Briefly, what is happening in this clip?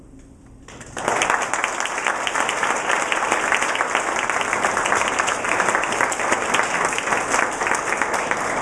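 Audience applauding.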